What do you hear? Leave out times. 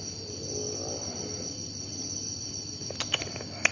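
A steady, high-pitched chorus of crickets or similar insects chirping.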